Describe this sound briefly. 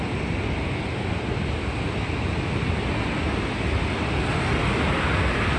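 Heavy storm surf raised by a typhoon, breaking and washing up a stony shore.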